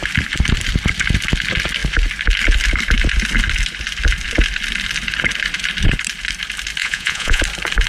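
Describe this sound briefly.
Underwater ambience picked up by a diver's camera: a dense, continuous crackle of small clicks, with irregular low thuds from the diver's own movement.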